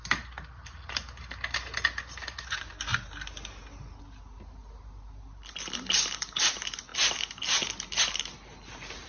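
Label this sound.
spray bottle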